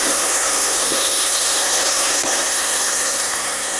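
Chopped tomatoes and onions sizzling in hot oil in an Instant Pot's stainless steel inner pot on sauté mode, stirred with a wooden spoon that knocks against the pot a few times. The sizzle eases slightly toward the end.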